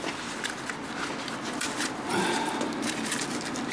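Scattered small clicks and clinks of hand tools being picked up and handled on a workbench, with a brief high squeak near the end.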